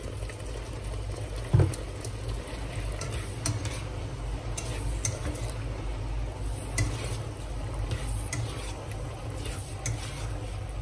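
A slotted spatula stirring and scraping long beans and minced chicken around a nonstick wok of sizzling sauce, with scattered clicks against the pan and one sharper knock about one and a half seconds in. A steady low hum runs underneath.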